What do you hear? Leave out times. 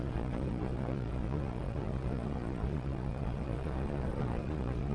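Steady wind rush over a helmet-mounted action camera at riding speed, with a Harley-Davidson Sportster 883's air-cooled V-twin engine running evenly underneath.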